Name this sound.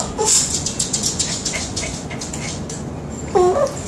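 dog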